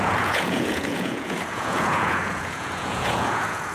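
Road traffic ambience: a steady rushing noise that swells and fades in slow waves, like cars going past.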